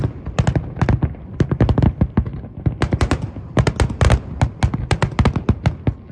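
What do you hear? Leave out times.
Large fireworks display.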